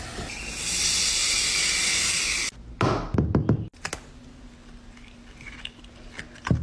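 A steady hiss for about two seconds, then a cluster of soft thunks and taps, with two more near the end, as a small rubbery blue object is handled and pressed on a hard tabletop.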